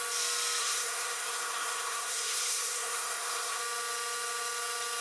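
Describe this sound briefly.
Belt grinder running with a steady whine while a forged 5160 steel knife blade is ground on the belt in repeated passes. A harsh grinding hiss comes and goes with each stretch of contact, and the motor's whine dips briefly in pitch each time the steel is pressed to the belt.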